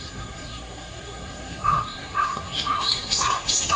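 Birds calling in open grassland: about two seconds in, a steady series of short arched calls begins, about two a second, and quick higher chirps come in over them.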